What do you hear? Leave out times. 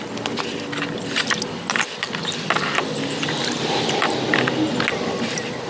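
Water splashing and sloshing in a plastic tub as a hatchet is scrubbed and swished by hand, with many irregular sharp clicks and knocks.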